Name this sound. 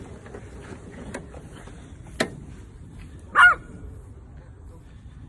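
dog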